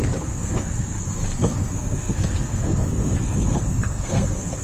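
Wind buffeting the microphone, with a few light clicks and knocks of wiring connectors being handled and plugged in at the kayak's engine.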